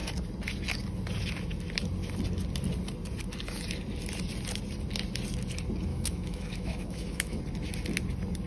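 Fresh pandan leaves being folded and knotted by hand: faint, scattered crackles and small snaps of the leaves, over a steady low background hum.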